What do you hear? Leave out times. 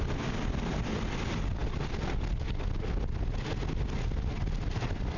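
Wooden roller coaster train running fast along its track, a continuous loud rumble and clatter heard from a seat in the rear car, with heavy wind buffeting the microphone.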